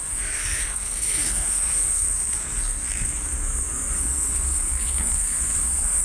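Cicadas singing in a steady high-pitched chorus that does not let up, over a low rumble.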